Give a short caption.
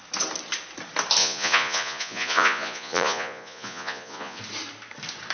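Footsteps crunching and scuffing over rubble and debris on a floor, in an irregular series of steps.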